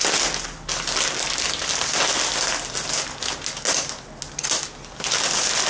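Plastic courier mailer bag crinkling and rustling in uneven bursts as it is cut open and handled, with a few short clicks; the loudest rustle comes about half a second in.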